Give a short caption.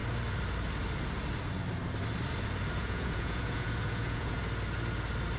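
Vintage Scorpion snowmobile's two-stroke engine running steadily at low speed as the sled travels, its pitch rising and falling slightly.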